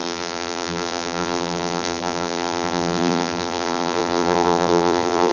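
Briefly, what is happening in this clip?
Steady rushing, water-like noise that swells and fades a few times.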